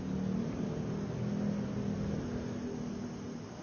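A steady low engine hum made of a few even tones, fading away in the last second or so.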